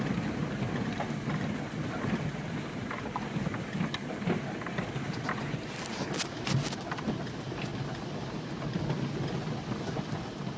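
Ford Endeavour SUV crawling over a rough, stony forest track, heard from inside the cabin: a steady low rumble of engine and tyres with scattered small knocks and rattles, and two sharp knocks close together a little past halfway.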